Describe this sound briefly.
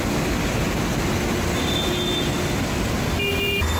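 Congested street traffic: vehicle engines running in a steady wash of road noise.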